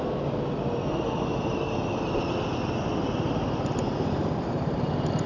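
City bus engine running steadily close by as the bus moves along the street, over a constant wash of motorbike and road traffic. A steady low hum sits under the noise.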